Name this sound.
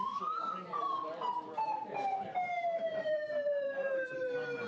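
siren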